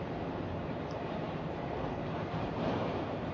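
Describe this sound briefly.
Steady road noise inside a moving car: a constant low rumble and rush of tyres and wind.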